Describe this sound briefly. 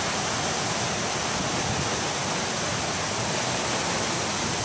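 Steady, even rushing hiss of a rough, storm-driven sea breaking on the beach, with no wind buffeting the microphone.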